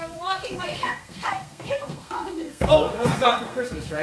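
Performers' voices on stage, speaking or vocalising in short phrases that are not clear words, with the loudest burst about three quarters of the way through.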